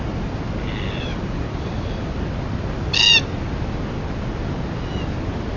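Red-tailed black cockatoo calls: a faint, slightly falling call about half a second in, one loud, short call a little past halfway, and another faint call near the end.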